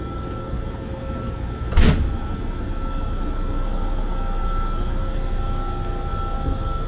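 Standing electric train's onboard equipment running, a steady low hum with a thin high whine over it. A single sharp clunk about one and a half seconds in.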